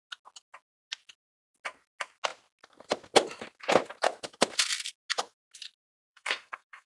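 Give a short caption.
Tools and parts being picked up and set down on a rubber-matted workbench.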